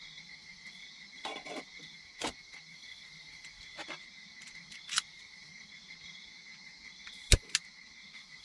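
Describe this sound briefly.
Steady high-pitched insect chorus, with irregular sharp clicks and clinks scattered throughout, some in quick clusters.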